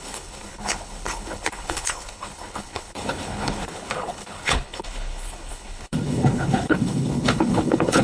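Small clicks and taps of a metal spoon scooping cream cake from a clear plastic dessert box, then plastic being handled, with one sharp click just before four and a half seconds in as a clear lid goes on. About five and a half seconds in, the sound cuts to a louder stretch of rubbing and clicking over a low steady hum.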